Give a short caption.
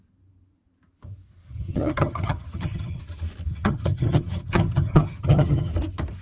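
Hands working a white plastic condensate pipe into place against a boarded wall.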